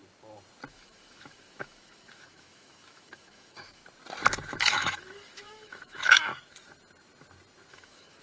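Boots crunching through snow and cracking thin, already-broken ice, with a run of short sharp cracks early on and two louder, rougher crunches about four and six seconds in.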